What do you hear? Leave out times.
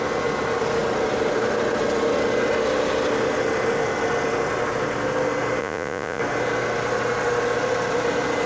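Herminghausen SR-15 centerless grinder running, its grinding wheel and regulating wheel motors giving a steady hum.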